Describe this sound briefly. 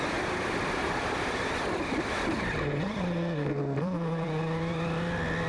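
Engine of a Kyosho Inferno MP5 nitro RC buggy, heard from a camera mounted on the car. It revs up and drops back again and again while driving, with steady tyre and ground noise underneath.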